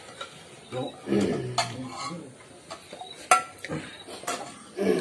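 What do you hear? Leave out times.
Close-up eating by hand: fingers scooping and mixing rice on a metal plate, with scattered sharp clicks against the plate and chewing and lip smacks.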